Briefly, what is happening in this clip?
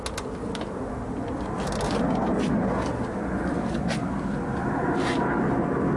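Many small, quick clicks and ticks of a Phillips screwdriver and hands working the screws of a car's rear door trim panel.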